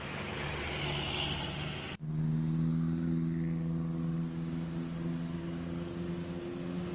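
Intercity coach buses passing close: first a coach going by with engine and tyre noise, then, after an abrupt cut, another coach's diesel engine running with a steady, unchanging drone as it comes past.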